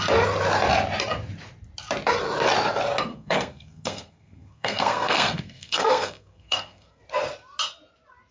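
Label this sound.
ladle and pot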